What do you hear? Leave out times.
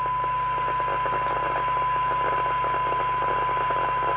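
A steady, single-pitched test tone from the President Walker ASC CB radio's speaker, demodulated from a signal generator's signal while an IF coil is tuned for maximum audio level.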